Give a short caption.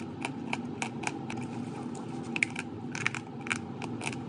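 Chalk being bitten and chewed.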